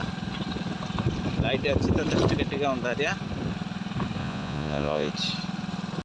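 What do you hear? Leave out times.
Motorbike engine running steadily while riding, with talking over it.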